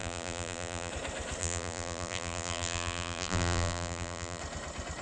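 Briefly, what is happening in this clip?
Honda motorcycle engine idling with a steady fast low beat.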